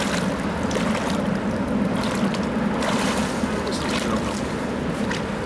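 Steady low rumble and hiss of open-air ambience on a river, with light water sloshing around the legs of anglers wading in the shallows while a fish is played.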